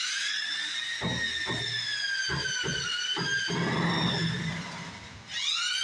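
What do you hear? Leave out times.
Handheld electric drill running in two bursts.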